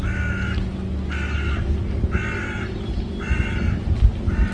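An animal calling five times, about once a second, each call about half a second long, over a low background rumble.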